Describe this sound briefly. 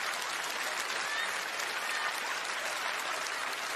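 Audience applauding.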